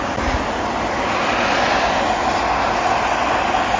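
Steady, even background noise of a large shop floor: a constant hiss and hum with no distinct events.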